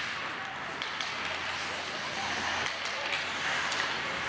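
Ice hockey play in a rink: skates scraping the ice, several sharp clacks of sticks and puck, and players' indistinct shouts.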